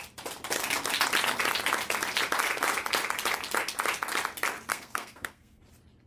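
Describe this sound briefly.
A class of young children clapping.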